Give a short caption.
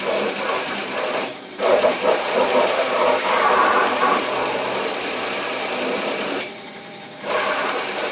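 High-pressure car-wash jet spraying water onto a car's wheel arch and underbody, a steady hiss with the pump's constant high whine underneath.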